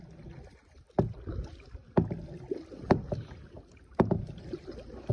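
Kayak paddle strokes from double-bladed paddles, five short sharp hits about once a second as the blades dip into the water.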